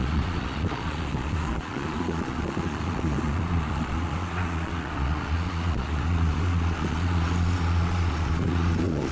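Diesel engine of a crawler excavator running steadily while it digs, with scattered knocks and clatter from the bucket and soil. The knocking grows denser near the end.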